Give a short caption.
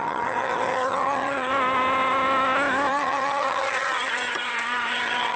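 HPI MT2 nitro RC monster truck's small two-stroke glow engine revving hard, its high buzzing pitch rising and falling continuously as the throttle is worked.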